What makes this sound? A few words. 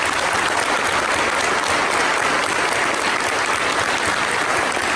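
applause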